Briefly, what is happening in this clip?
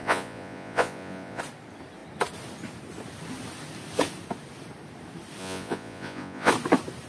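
Bamboo being chopped with a blade.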